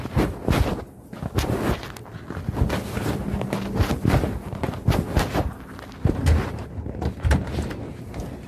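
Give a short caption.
Muffled rubbing of clothing against a phone's microphone inside a pocket, with irregular knocks and thumps as the wearer walks.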